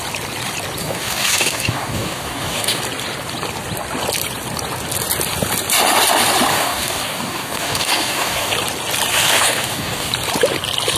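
A hand-thrown cast net, its edge lined with small weights, lands flat on the river with a short splash about five and a half seconds in. Faint background noise and a few softer brief sounds before and after.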